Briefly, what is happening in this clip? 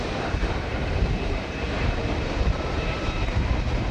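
Boeing 767 jet engines running at low taxi power: a steady noise with a faint wavering whine over an uneven low rumble.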